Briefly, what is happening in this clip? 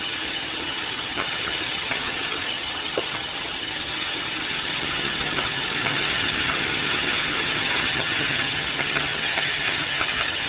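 Suzuki LTZ 400 quad's single-cylinder four-stroke engine accelerating along a dirt track.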